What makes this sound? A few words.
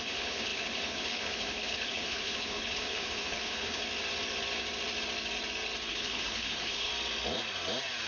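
chainsaw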